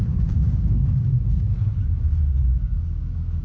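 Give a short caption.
2016 Blue Bird Vision school bus's engine running under way, heard from a seat inside the cabin with road rattle.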